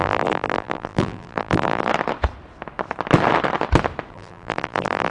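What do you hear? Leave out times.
Fireworks display.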